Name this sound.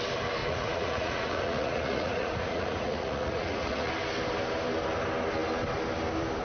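turboprop airliner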